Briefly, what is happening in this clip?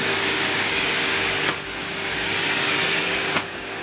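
Vacuum cleaner motors running steadily while an upright vacuum is pushed back and forth over carpet.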